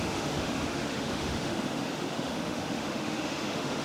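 Steady outdoor background noise, an even rumble and hiss with no distinct event.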